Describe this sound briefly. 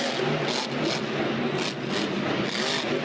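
Grave Digger monster truck's supercharged V8 engine revving hard, its pitch climbing and dropping again and again as the truck lands a jump and drives on across the dirt. The sound echoes in a big stadium.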